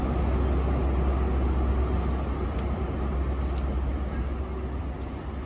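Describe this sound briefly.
Departing High Speed Train.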